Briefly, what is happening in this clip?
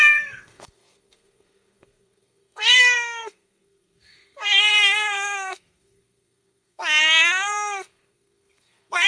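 Domestic cat meowing: five separate meows with short silences between them.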